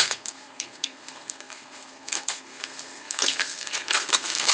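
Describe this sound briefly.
A paper planner being handled on a table: scattered light clicks and taps.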